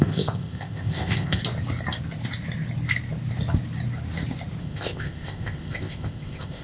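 A bully-mix dog eating wet food from a bowl: faint, irregular chewing, lapping and lip-licking clicks.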